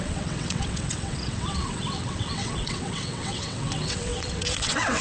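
Outdoor ambience: birds calling, including a short run of repeated chirping notes a couple of seconds in, over a steady low wind rumble on the microphone, with faint clicks from hands picking at food. A brief louder sound with a falling sweep comes about five seconds in.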